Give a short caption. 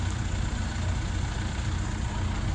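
Heavy diesel engine idling with a steady low throb.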